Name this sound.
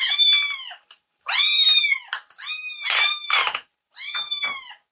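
kitten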